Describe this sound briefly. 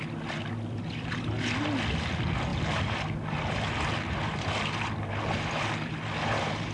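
Small fishing boat's engine running with a steady low hum.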